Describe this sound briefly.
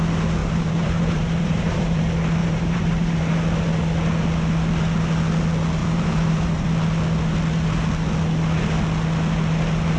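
Honda CB300F's single-cylinder engine running at a steady cruise, one constant low note with no change in pitch, under a steady rush of wind noise on the microphone.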